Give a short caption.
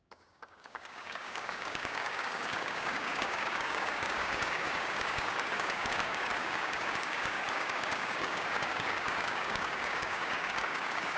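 Audience applause.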